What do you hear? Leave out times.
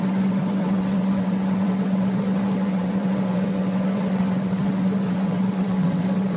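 Airboat's engine and large air propeller running steadily under way, a loud drone with a strong hum that holds one pitch throughout.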